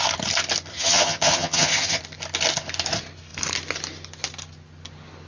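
Foil hockey card pack wrapper being torn open and crinkled as the cards are pulled out, an irregular crackling rustle that dies away about four seconds in. A faint tick follows near the end.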